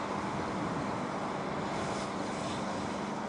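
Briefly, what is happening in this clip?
Steady rushing noise of a running engine and traffic with a constant low hum, mixed with the hiss of a fire hose's water stream hitting a burning car.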